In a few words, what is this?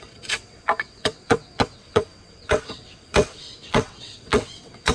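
wood chopping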